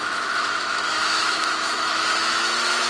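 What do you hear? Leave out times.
Sprint car engine heard from onboard the car.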